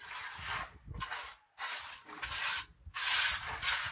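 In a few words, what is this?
scraping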